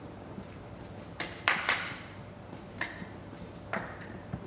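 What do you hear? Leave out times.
A few scattered short taps and knocks, about six in all.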